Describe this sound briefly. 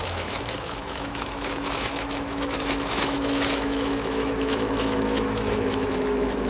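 Clear plastic packaging crinkling and rustling as a cooler is handled and unwrapped.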